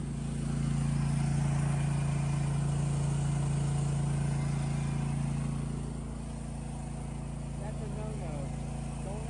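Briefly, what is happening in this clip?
Gas-engine pressure washer running steadily under spraying water, a continuous engine drone with water hiss.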